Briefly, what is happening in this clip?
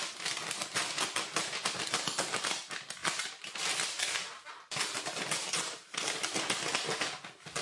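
Plastic vapor barrier and fiberglass insulation being cut and pulled back, crinkling and tearing in uneven bursts.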